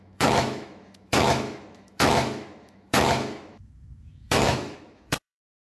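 Glock 34 9mm pistol fired five times in slow fire, about a second apart with a longer pause before the last, each shot a sharp crack that rings off briefly; the first shots come from the GR8-ported slide. A short sharp click follows the last shot.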